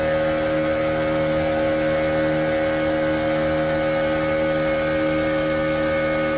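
Boat motor running steadily at cruising speed, a constant-pitch drone with water and rushing noise beneath it.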